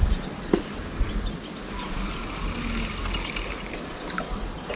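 Outdoor ambience: a low rumble of wind on the microphone, a few sharp knocks in the first second, and faint bird chirps in the middle.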